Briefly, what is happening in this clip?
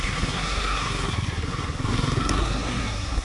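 Motorcycle engine heard from the rider's seat.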